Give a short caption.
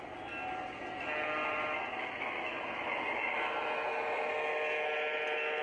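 Horn of an MTH Proto-Sound 2 Union Pacific gas turbine locomotive model sounding a series of blasts.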